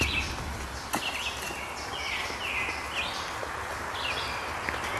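Birds chirping, a steady string of short calls about two a second, with a few faint knocks, one a little louder near the end.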